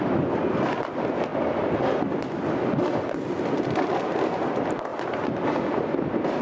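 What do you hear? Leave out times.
Many distant fireworks and firecrackers going off at once: a dense, steady wash of bangs and crackling, with frequent sharp pops.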